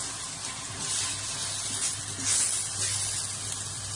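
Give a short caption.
Minced chicken sizzling in a stainless steel pot while a wooden spoon stirs and scrapes it through softened onions, in repeated strokes.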